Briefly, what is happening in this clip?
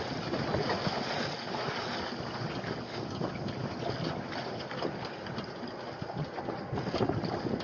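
Water rushing and splashing along a small boat's hull, with wind buffeting the microphone.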